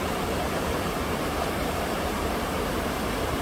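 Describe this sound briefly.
Rushing water of a river cascading over rocks in a steady, even rush.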